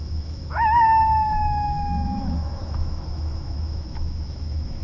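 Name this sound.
coyote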